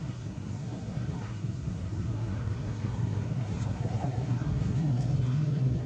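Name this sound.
background hum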